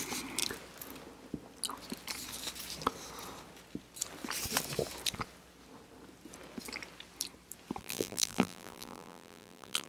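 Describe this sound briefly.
Close-miked eating sounds of McDonald's soft-serve vanilla ice cream cones: wet licks and bites into the soft serve and crunching of the wafer cone, in irregular bursts with short pauses between them.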